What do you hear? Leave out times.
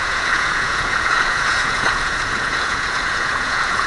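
River water rushing steadily over rapids around a small inflatable paddle boat, with a few brief sharp splashes or knocks scattered through.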